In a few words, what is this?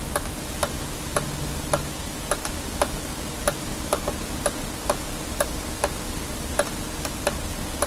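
computer mouse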